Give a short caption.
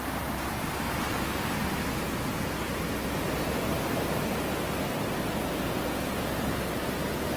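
Surf breaking and washing up a sandy beach.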